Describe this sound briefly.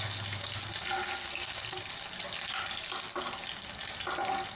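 Hot oil sizzling in a kadai after fried chicken pieces have been lifted out.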